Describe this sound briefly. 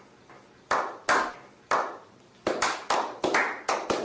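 Slow clap by a small group.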